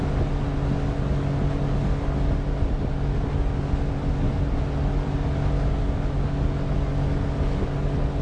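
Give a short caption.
Outboard motor on a small aluminium boat running at a steady speed, an even hum that holds without change.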